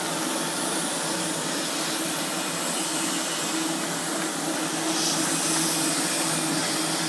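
Spindleless rotary veneer peeling lathe running steadily while it peels a log into a continuous veneer sheet: a constant motor hum under an even mechanical hiss.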